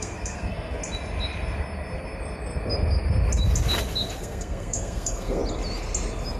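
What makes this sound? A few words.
bird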